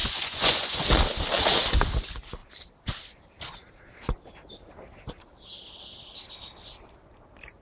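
A brown trout splashing and thrashing in shallow stream water as it is landed by hand, loud for the first couple of seconds. Then small clicks and handling noises as the spinner lure is worked free, with a faint high steady tone for a second or so.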